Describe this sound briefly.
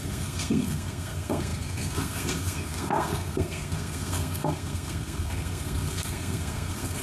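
Hands kneading a flour-and-water dough in a glass bowl: faint squishing with a few light knocks against the bowl.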